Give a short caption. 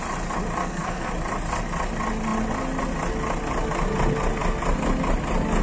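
JCB 3DX backhoe loader's diesel engine running steadily.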